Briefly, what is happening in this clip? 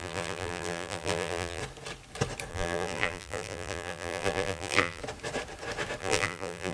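Hot glue gun being run along a foam board seam: irregular small clicks and scratches from the trigger feed and the nozzle dragging on the board.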